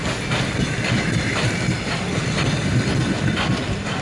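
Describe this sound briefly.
Steam locomotive pulling a passenger train away.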